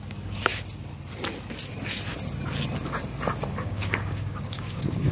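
Several dogs playing rough over a ring toy, with short dog vocal sounds scattered through and a brief louder low sound about four and a half seconds in, over a steady low hum.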